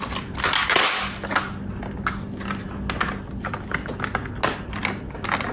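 Plastic clips of a Samsung refrigerator's French-door mullion being snapped shut by hand: a run of sharp clicks and taps, loudest about half a second in and again near the end.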